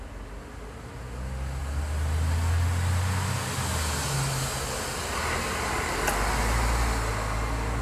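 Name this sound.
vehicle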